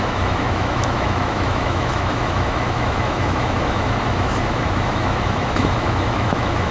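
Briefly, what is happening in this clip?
Steady low rumble of vehicle noise: a constant hum under an even hiss, with a few faint ticks.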